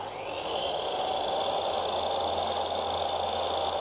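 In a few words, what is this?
mitre saw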